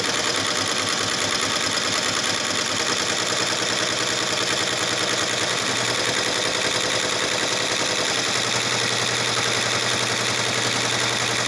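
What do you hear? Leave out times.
Multi-needle embroidery machine stitching at speed: a fast, steady mechanical rattle of the needle punching through the fabric, running without a break.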